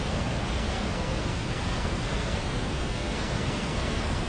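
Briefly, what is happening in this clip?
Large waterfall plunging into its pool, heard close up as a loud, steady rushing.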